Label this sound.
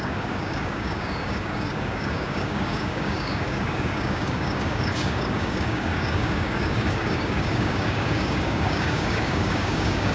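diesel locomotive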